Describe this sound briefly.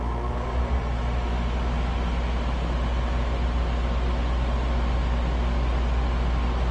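Bryant Preferred Series 3-ton central air conditioner's outdoor condenser unit starting up and running: a steady low compressor hum.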